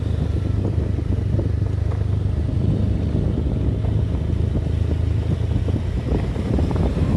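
A moving road vehicle giving a steady low engine drone with road and wind noise.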